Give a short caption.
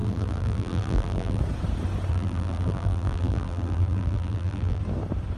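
AgustaWestland AW139 twin-turbine helicopter taking off and climbing away.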